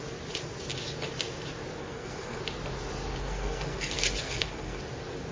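Light rustling and small clicks of cotton fabric pieces being handled and pinned together on a tabletop, with a louder rustle about four seconds in as the fabric is lifted. A faint steady hum sits underneath.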